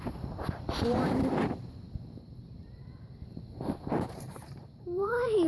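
A child's voice in two short stretches, about half a second in and again near the end, with a brief knock in between and low background between them.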